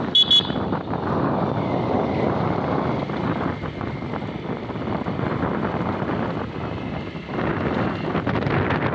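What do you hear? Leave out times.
Motorcycle riding along a town street: steady engine and wind noise.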